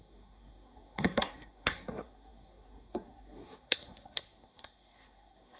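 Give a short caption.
Handling noise from a handheld camera being moved.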